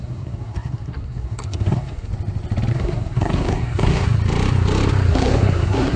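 ATV engine running, growing louder about two to three seconds in.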